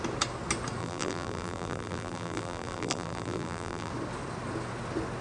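A few faint, scattered metallic clicks as the knurled steel T-handle on a balance beam's reflex height-adjustment mechanism is turned loose by hand, over a faint steady hum.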